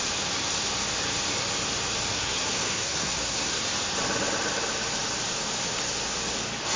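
CNC machining centre face-milling titanium with a 3-inch indexable shell mill under flood coolant. The spindle and cutter run steadily inside a hiss of coolant spray, a little louder, with a faint whine, from about four seconds in.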